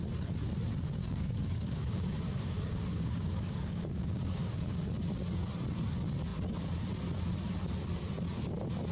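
Steady, loud low rumbling noise with no bird calls in it.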